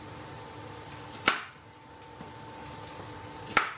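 Kitchen knife cutting through an onion and striking a wooden cutting board twice, two sharp chops a couple of seconds apart, over a steady faint hum.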